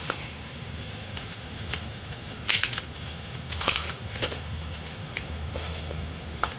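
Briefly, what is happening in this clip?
Machete blade striking and chopping into a bamboo shoot.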